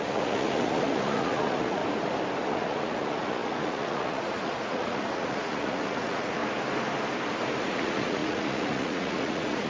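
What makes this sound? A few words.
ocean waves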